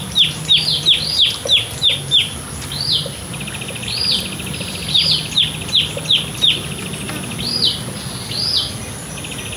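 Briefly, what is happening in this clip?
A bird calling.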